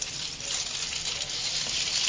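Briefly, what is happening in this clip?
Egg-soaked bread slices sizzling as they fry in hot desi ghee in a nonstick frying pan.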